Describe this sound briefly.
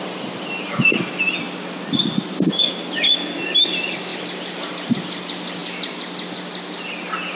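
Gunfire from a distance.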